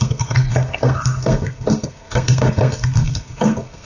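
Keys clicking on a computer keyboard in a quick, irregular run as a command is typed out, over a faint low hum.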